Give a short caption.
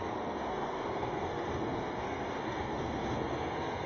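Green electric commuter train (elektrichka) passing along the line.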